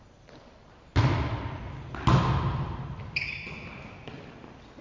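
A volleyball struck twice, about a second apart, each sharp hit ringing on in the echo of the large gymnasium, with a lighter hit near the end. A brief high squeak comes about three seconds in.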